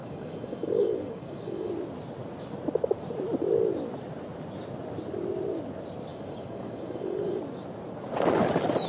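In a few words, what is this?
pigeon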